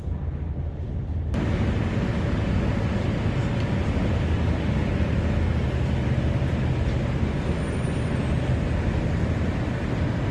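Steady low drone of a running vehicle engine with road or hull noise. About one and a half seconds in it changes abruptly to a fuller, brighter version of the same drone.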